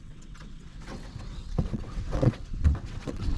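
Scattered light knocks and handling noise while a caught bluegill is unhooked and held over an aluminum jon boat. The knocks come more often in the second half.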